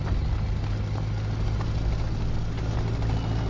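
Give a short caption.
Engines of a motor convoy (a motorcycle with sidecar, a car and a troop truck) running together in a steady low drone as the vehicles drive off.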